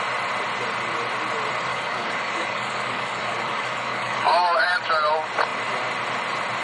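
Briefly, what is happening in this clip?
Cat 938H wheel loader's diesel engine running steadily.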